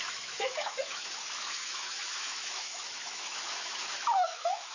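Water running from a hand-held shower head into a bathtub, a steady spray. A brief voice sound comes about a second in, and a louder, falling one comes near the end.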